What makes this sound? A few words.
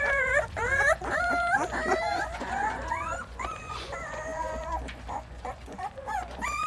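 puppy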